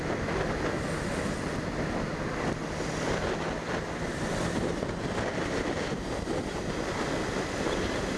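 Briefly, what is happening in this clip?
Wind rushing over the microphone of a Honda motorcycle cruising at expressway speed, with the engine's steady hum underneath.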